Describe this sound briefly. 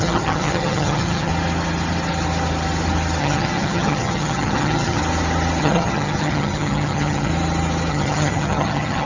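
Diesel engine of a Hyundai R210W-9 wheeled excavator running at a steady speed.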